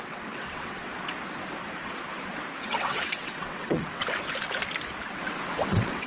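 Steady rush of running water, then from about two and a half seconds in, irregular knocks and bumps on a canoe hull with splashing, as the canoe is loaded and boarded at the water's edge.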